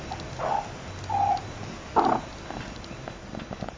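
Persian kitten mewing: four short mews in the first half, the loudest about two seconds in, followed by a few faint ticks.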